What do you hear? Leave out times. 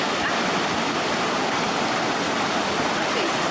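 Steady rush of a river pouring over a small weir, an even hiss of water with no change.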